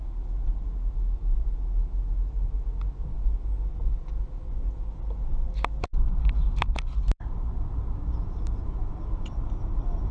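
Car driving along a road: a steady low rumble of road and wind noise on a window-mounted camera's microphone, with a few sharp clicks and the sound dropping out for an instant three times.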